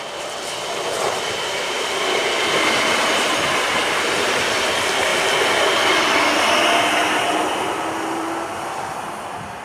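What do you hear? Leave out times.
Stadler FLIRT electric multiple unit passing at speed.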